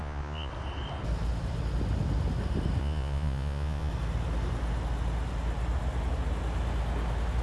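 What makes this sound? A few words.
car traffic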